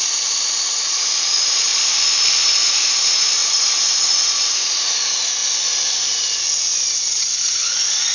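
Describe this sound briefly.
Handheld power drill running with a high whine as its bit is pressed at an angle to widen a hole in a PVC pipe cap.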